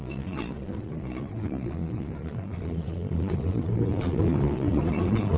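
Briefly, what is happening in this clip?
Ghost train ride car rolling along its track.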